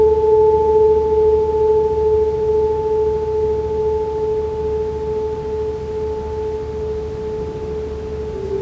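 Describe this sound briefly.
A large gong's hum dying away slowly as a few clear, steady tones.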